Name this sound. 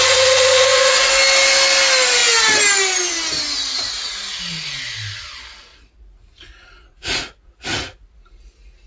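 electric motor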